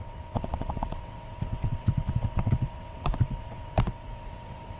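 Computer keyboard being typed on in quick runs of keystrokes, ending with one louder click about four seconds in. A faint steady hum runs underneath.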